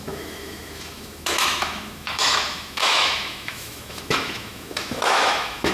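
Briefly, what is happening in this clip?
Handling noise from a heavy power cable and its plug being picked up and plugged in: a string of separate knocks, clicks and rustles, with quiet gaps between.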